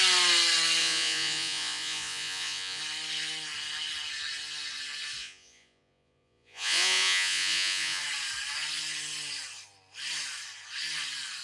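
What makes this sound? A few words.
chainsaw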